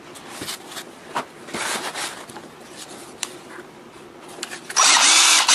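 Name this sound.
cordless drill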